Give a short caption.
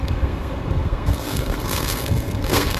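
Clear plastic garment packaging rustling and crinkling as packed suits are handled.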